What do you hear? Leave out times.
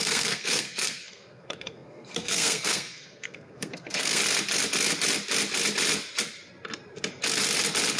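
A cordless impact driver with a socket extension runs in about eight short hammering bursts, driving 3/8-inch bolts into freshly tapped holes in a steel door frame to hold a door-stop bracket.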